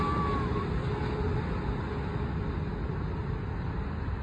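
Jet engine noise of a landing twin-engine widebody airliner, a steady rumble that slowly fades as the aircraft moves away down the runway, with a brief high whistle near the start.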